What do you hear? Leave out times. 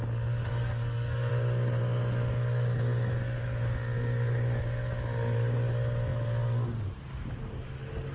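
Outboard motor of a small raiding boat running at speed with a steady drone, over the rush of wind and water.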